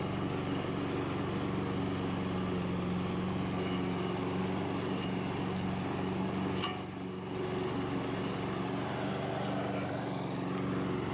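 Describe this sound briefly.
Walk-behind gasoline rotary lawn mower engine running steadily under load while cutting grass.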